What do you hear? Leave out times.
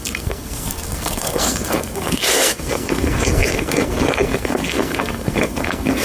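Close-miked biting and chewing of Pizza Maru's Maru Five pizza.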